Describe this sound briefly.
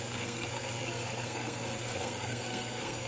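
Small electric motor of the power tool that holds the slug in its chuck, running steadily to spin it, with a constant hum and a few faint ticks.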